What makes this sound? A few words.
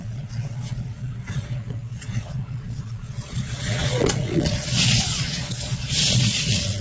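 rustling leaves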